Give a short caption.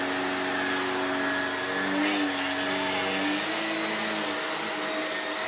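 A steady electric motor runs with a loud whooshing air noise and a constant hum.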